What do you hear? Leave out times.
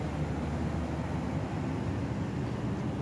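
Steady low drone of the diesel generator sets in a passenger train's power van, running without a break.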